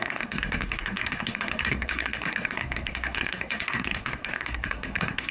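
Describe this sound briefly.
Continuous typing on a Tiger80 Lite mechanical keyboard fitted with Akko Cream Yellow V3 linear switches and Kat Monochrome keycaps: a dense, clacky run of keystrokes.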